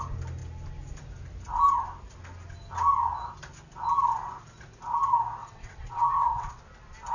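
Zebra dove (perkutut) cooing: a regular run of short, rounded coos about a second apart, six of them in a row after one that ends just as the run begins.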